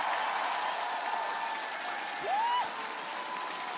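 Studio audience applauding, strongest at first and easing slightly, with a single rising-and-falling whoop from one voice about two and a half seconds in.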